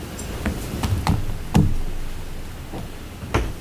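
About half a dozen light knocks and taps scattered through a pause, the loudest a little under two seconds in: objects and papers being handled on a meeting table near the microphones, over a faint room hum.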